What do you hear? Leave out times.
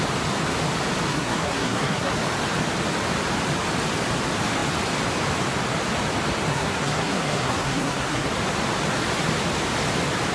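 A river in flood pouring over a concrete dam spillway: a steady rush of falling white water.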